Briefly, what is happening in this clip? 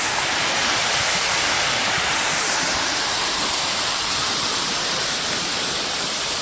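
Shallow stream running over stones: a steady rushing hiss.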